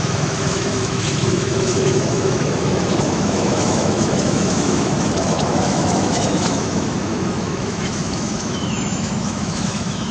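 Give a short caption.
Steady outdoor background rumble and hiss, with a few faint clicks and two faint falling squeaks late on.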